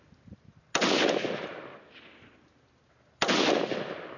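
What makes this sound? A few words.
rifle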